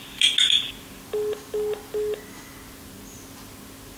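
Telephone line clicking and crackling as a call is hung up, followed by three short, evenly spaced beeps: the call-ended tone after the caller disconnects.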